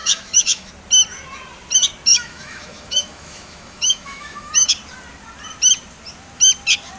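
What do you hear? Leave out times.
Fledgling sooty-headed bulbul begging to be fed.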